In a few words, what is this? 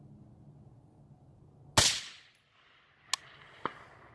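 rifle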